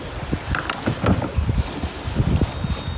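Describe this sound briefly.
Wind buffeting the phone's microphone in irregular gusts of low rumble, with scattered clicks and knocks from the phone being handled.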